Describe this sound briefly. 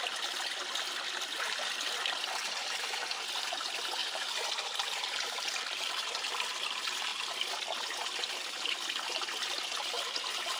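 Steady trickle of water flowing across a DIY miller table's sloped deck, slowly washing black-sand gold concentrate down the table.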